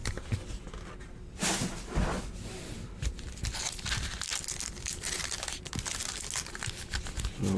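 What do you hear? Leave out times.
Foil trading-card packs crinkling in irregular bursts as they are pulled from an opened cardboard hobby box and handled, with a few sharp clicks along the way.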